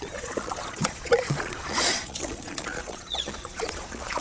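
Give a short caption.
Kayak on moving water: irregular splashing and knocking against the hull, with small clicks and rattles, over a steady low rumble.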